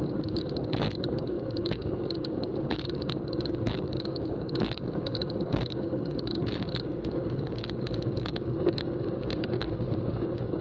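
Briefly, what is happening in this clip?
Steady rush of wind and road noise on a camera mounted to a vehicle moving at speed, with frequent sharp clicks and rattles as it goes over bumps in the road.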